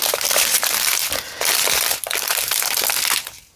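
Small clear plastic zip-top bags of diamond painting drills crinkling and rustling as they are handled and shuffled, dying away shortly before the end.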